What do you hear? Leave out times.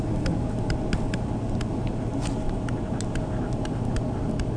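Pen stylus tapping and clicking on a tablet screen while handwriting: a quick, irregular run of light ticks over a low steady hum.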